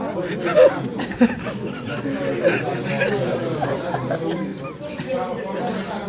restaurant: Carnival 2010 - 2 restaurant: Carnival 2010